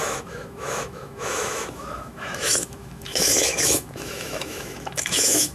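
Close-miked eating noises: a string of short noisy mouth sounds and breaths as food is chewed, the loudest about five and a half seconds in.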